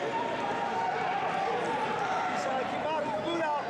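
Many voices shouting over one another at a wrestling match: spectators and coaches yelling encouragement to the wrestlers. A few single shouts stand out about three seconds in.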